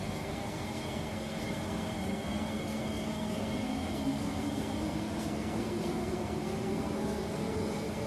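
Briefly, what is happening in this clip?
Kawasaki C151 electric multiple unit running, heard from inside the train: a steady running hum with a few held tones.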